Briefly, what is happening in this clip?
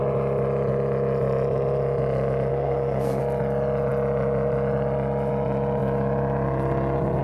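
2015 Subaru WRX STI rally car's turbocharged flat-four engine idling steadily, heard at its exhaust.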